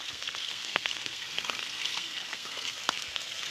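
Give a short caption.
Steady rain falling on a wet road and foliage, a continuous hiss dotted with many small drop clicks.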